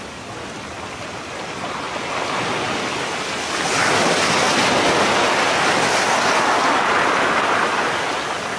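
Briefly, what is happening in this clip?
Ocean surf washing up the beach, swelling and fading in three louder surges, starting from a faint hush.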